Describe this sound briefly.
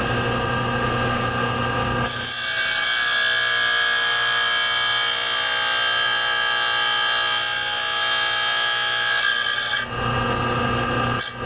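A labradorite slab is being trimmed on a running lapidary machine.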